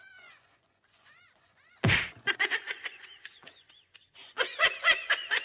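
A kitten mewing with a few short, high-pitched mews. A sudden loud burst comes about two seconds in. In the second half a person laughs in rapid repeated bursts.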